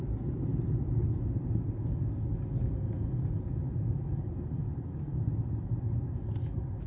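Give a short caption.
Car cabin noise while driving slowly.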